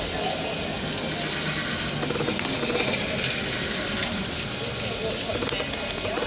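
Indistinct talk of people close by over a steady background hum. There is a faint click about two and a half seconds in and a sharp, louder click about five and a half seconds in.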